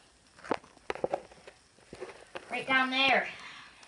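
A single sharp knock about a second in, a hand striking a wall during a sock throw, followed by a few lighter taps. Near the end a child's voice calls out briefly.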